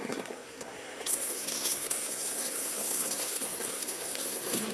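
Hand pressure sprayer misting water: a steady hiss of spray that starts about a second in and stops near the end.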